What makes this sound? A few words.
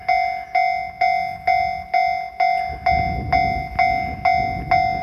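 level crossing alarm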